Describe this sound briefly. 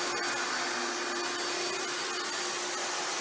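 Hoover Dimension Supreme upright vacuum, its motor freshly rebuilt with new bearings, running steadily on carpet.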